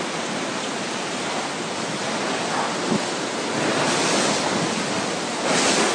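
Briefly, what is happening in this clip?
Typhoon-force wind and driving rain blowing without a break, with stronger gusts surging up every so often.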